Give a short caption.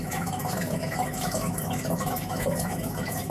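Aquarium filter running, water steadily trickling and dripping back into the tank with many small irregular splashes.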